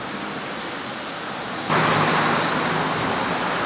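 Street traffic: the steady noise of cars on a city road, getting louder about two seconds in as a car drives by.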